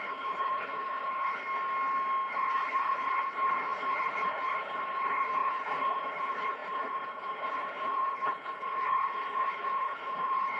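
Shortwave AM reception on a Kenwood R-1000 receiver: a steady hiss of static and noise with a steady high whistle and a fainter second whistle above it, the signal swelling and fading.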